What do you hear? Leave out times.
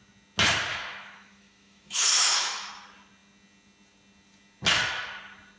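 A loaded barbell's iron plates knocking against a rubber lifting platform during snatch-grip deficit deadlifts done as 1¼ reps.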